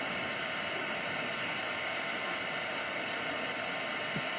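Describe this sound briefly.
Steady, even hiss of background noise.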